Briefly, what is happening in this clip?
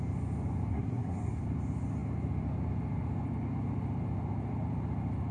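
Interior running noise of a ScotRail Class 158 diesel multiple unit at speed: a steady, loud drone of the underfloor diesel engine mixed with the rumble of wheels on rail.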